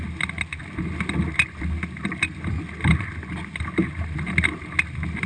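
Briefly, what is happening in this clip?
Four-person stock racing canoe under way.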